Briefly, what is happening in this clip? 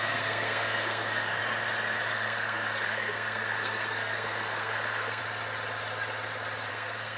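Ursus C-385 tractor's six-cylinder Perkins diesel engine running steadily under load while pulling a plough.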